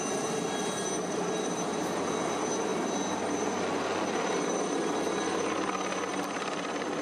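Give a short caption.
Aérospatiale Lama turbine helicopter flying low and close, a steady high turbine whine over the constant rush of the rotor.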